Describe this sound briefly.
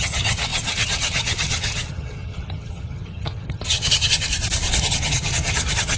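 Hand-drill friction fire: a goldenrod-stalk spindle spun back and forth between the palms, grinding into a wooden hearth board with a fast, scratchy rubbing.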